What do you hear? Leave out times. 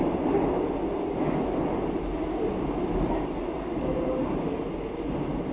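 Seoul Metro Line 9 subway train running between stations, heard from inside the car: a steady rumble of wheels on the rails and the traction motors, with a faint high whine on and off.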